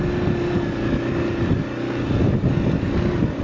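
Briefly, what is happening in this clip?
Arctic Cat 500 ATV's single-cylinder four-stroke engine running steadily, its pitch rising and falling a little.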